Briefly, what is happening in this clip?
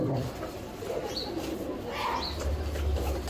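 Pigeons cooing in low, repeated coos.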